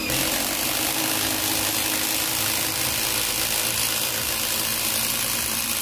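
Bosch GDR 18V-200 C cordless 18V impact driver running under load as it drives a long 180 mm screw into wood, its impact mechanism hammering in a fast, steady, loud buzz.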